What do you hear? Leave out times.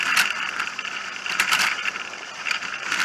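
Engineless soapbox cart running downhill on asphalt.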